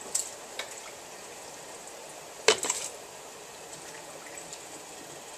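Cooked ground beef being spooned through a plastic canning funnel into a glass mason jar: a few light taps, then one sharp knock about two and a half seconds in with a couple of smaller clicks after it.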